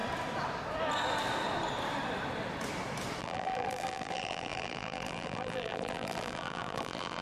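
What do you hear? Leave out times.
Badminton rally: sharp racket strikes on the shuttlecock, repeated through the rally, with shoes squeaking briefly on the court floor, over steady background chatter in the hall.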